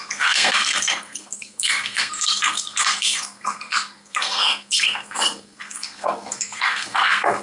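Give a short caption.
Eating by hand: wet squelches and smacks of rice mixed with dal and curry on the plates, and chewing with lip smacks, coming as irregular short sounds.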